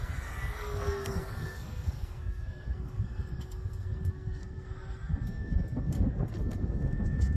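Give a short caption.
Electric 1.2 m RC model T-28 warbird in flight.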